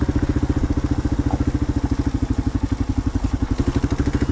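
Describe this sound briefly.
Motorcycle engine running steadily at low speed, an even pulsing rumble.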